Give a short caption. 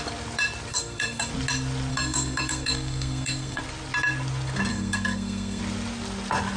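A metal spoon taps and scrapes against a plate in quick ticks, knocking ground spices off into a pot of chicken frying in oil.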